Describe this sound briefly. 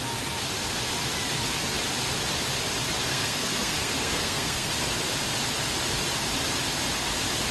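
Steady rushing of a small waterfall spilling over rocks, an even wash of water noise with no breaks.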